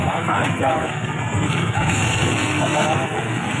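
Street traffic rumbling steadily, with indistinct voices of several people talking close by.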